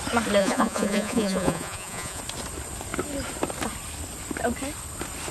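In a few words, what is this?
people talking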